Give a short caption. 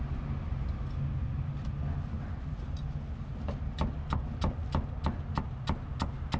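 Meat cleaver chopping crispy roast pork belly on a thick round wooden chopping block.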